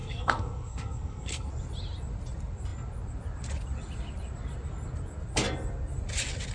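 A few light clicks and taps as crisp bacon strips are set down on a cheese-topped croissant sandwich on a wooden cutting board, over a low steady rumble.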